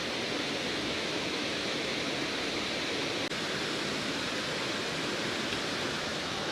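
Steady rush of a waterfall pouring into a rock-walled plunge pool, an even hiss that does not change.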